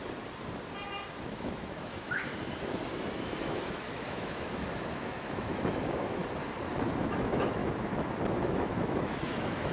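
Street traffic heard from a moving car, with a steady rush of wind and road noise on an outside-mounted microphone. A short car horn toot comes about half a second in.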